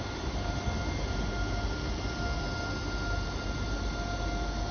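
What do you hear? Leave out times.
A train running at the station.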